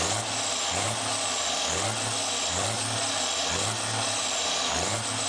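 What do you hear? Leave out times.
Volvo FH12's 12-litre inline-six turbodiesel running on a test stand and being revved repeatedly.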